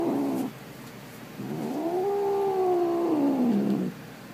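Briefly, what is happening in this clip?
Calico cat giving long, low warning yowls at dogs.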